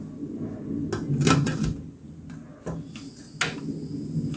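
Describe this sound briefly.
Prestige pressure cooker lid being fitted and closed onto the metal pot.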